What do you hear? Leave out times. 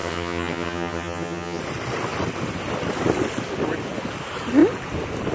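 Wind buffeting the microphone, with small waves lapping at a sandy shore.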